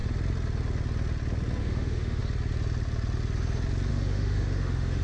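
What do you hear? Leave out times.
BMW R1200R LC's liquid-cooled boxer-twin engine running at low revs while the bike rolls at walking pace.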